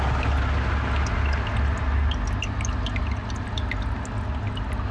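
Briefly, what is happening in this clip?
Small stream in a paludarium trickling and dripping, with many small drips and a steady low hum underneath.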